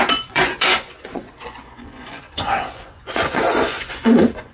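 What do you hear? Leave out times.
Spoons and chopsticks clinking against bowls and dishes, with dishes knocked down on a table and the sounds of people eating.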